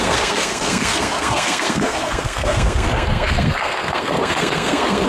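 Sea surf washing on the shore with a low rumble of wind on the microphone, mixed with irregular scuffs and clicks close by.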